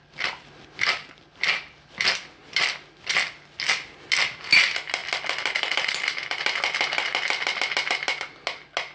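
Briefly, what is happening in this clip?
A bar spoon scraping and tapping against a fine-mesh cocktail strainer while a blackberry gin sour is double-strained out of a metal shaker. Crushed blackberries are clogging the mesh, so the drink drains slowly.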